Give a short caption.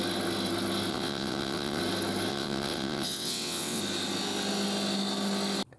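Wood lathe running with a thin parting tool cutting into a spinning oak blank to part off a 10 mm slice: a steady motor hum under the varying scrape of the cut.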